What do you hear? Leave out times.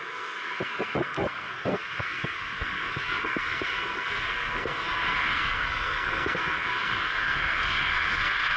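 Airbus A380-861's four Engine Alliance GP7270 turbofans running at raised power while the airliner holds still on the runway: a static engine run-up before takeoff.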